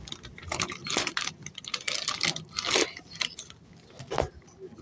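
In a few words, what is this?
plastic bag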